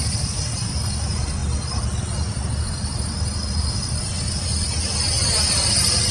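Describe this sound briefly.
Traxxas Alias quadcopter's small electric motors and propellers buzzing in flight, the whine wavering up and down in pitch as the throttle and distance change. Wind rumbles on the microphone, with a couple of louder gusts or bumps.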